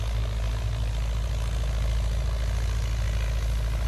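Old Belarus (MTZ) tractor's diesel engine running steadily under load as it tills the soil, a low, even drone.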